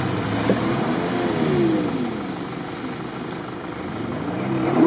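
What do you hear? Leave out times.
Jeep Grand Cherokee engine revving up and down under load as it pushes through a deep, muddy puddle, with water splashing.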